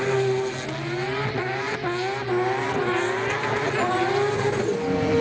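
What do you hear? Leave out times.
Mazda 20B triple-rotor engines revving hard, the pitch rising and falling again and again as the cars are held at high revs, with tyre squeal from spinning rear tyres.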